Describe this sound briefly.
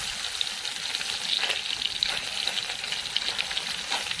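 Small whole fish frying in hot oil in a metal kadai: a steady sizzle and crackle. Now and then a perforated metal spatula clicks and scrapes against the pan as the fish are turned.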